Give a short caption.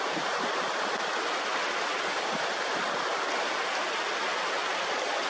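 Shallow mountain stream rushing steadily over rocks.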